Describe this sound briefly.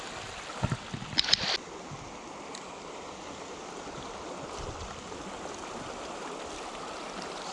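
Small creek flowing: a steady rush of running water.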